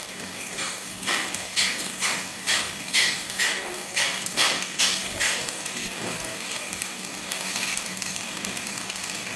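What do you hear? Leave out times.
Stick-welding (SMAW) arc crackling and sizzling steadily during a hot pass on 6-inch schedule 80 pipe.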